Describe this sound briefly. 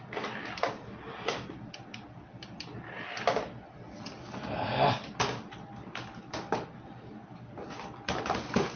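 Toy RC car driving in short spurts, its small motor and plastic gears giving irregular clicks and brief clattering bursts.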